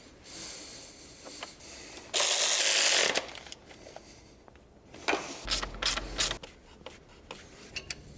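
Hand tools at the alternator mounting of a BMW M54 engine: ratchet wrench clicks and metal clinks, scattered over the second half. A loud burst of noise lasts about a second, about two seconds in.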